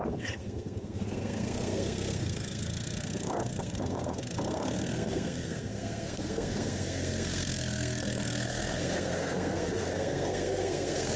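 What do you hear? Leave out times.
ATV engines running: one idling steadily close by, with another ATV's engine running as it spins donuts in circles on snowy dirt.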